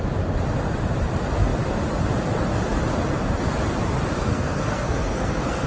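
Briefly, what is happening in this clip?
Surf from a rough sea breaking on the shore, a steady rushing wash of waves, with wind rumbling on the microphone.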